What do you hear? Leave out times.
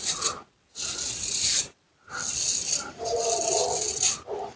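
Parker Variant adjustable double-edge safety razor, set to 3 with an Elios stainless blade, scraping through lathered stubble on the face. It comes as a series of short strokes with brief gaps between them.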